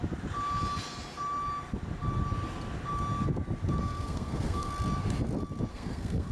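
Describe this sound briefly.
Gantry crane's motion warning alarm.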